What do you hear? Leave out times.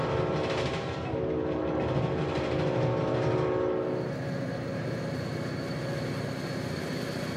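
Freight train diesel locomotive horn sounding a multi-note chord.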